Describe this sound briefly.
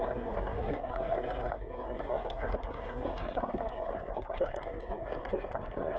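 Muffled rushing and gurgling of water heard through an underwater camera.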